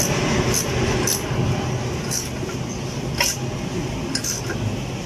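Background noise: a steady low rumble with short, high-pitched chirps coming irregularly, about every half second.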